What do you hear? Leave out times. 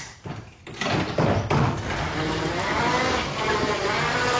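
Ryobi ZT480e battery-electric zero-turn mower's drive motors whining as it pulls forward and turns, the pitch wavering with the speed.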